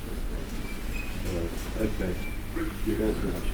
Walk through the Supermarket, Malvern, UK - Walk
Walk through a busy supermarket.
MixPre 6 II with 2 x MKH 8020s